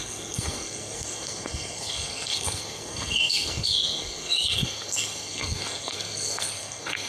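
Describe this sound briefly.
Wild birds calling in the forest.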